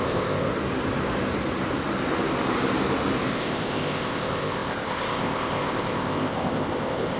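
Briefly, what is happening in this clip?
Turbofan engines of a Bombardier CRJ regional jet at takeoff power on its takeoff run and climb-out. A steady rushing roar carries a droning hum of several tones.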